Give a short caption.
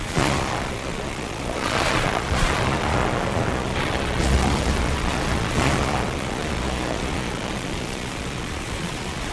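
Heavy rain falling in a steady, dense hiss.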